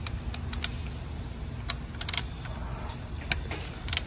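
Ratchet wrench clicking as a 10 mm ignition coil hold-down bolt is loosened: scattered sharp clicks, with quick little runs of them about two seconds in and near the end.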